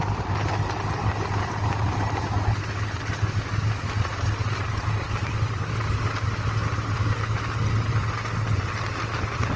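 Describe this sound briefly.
Bus travelling at speed, heard from inside through an open side window: steady engine drone with road and wind noise.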